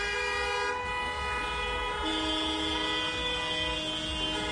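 Several car horns held down together in long steady blasts, overlapping into a chord whose pitches change about two seconds in, over a low rumble.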